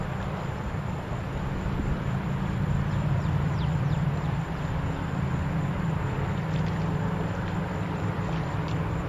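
A boat engine running steadily with a low hum, under a hiss of wind and water; a few short high chirps come around the middle.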